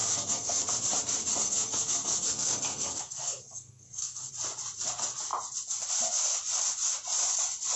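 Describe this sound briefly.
Paint roller loaded with black exterior paint being rolled over a rough cinder block wall: a faint, scratchy rubbing in quick repeated strokes.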